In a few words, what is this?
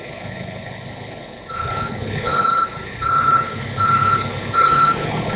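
forklift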